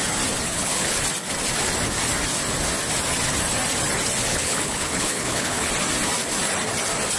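Loud continuous rumbling and rattling of a railway station and the train standing at its platform, shaken by a strong earthquake.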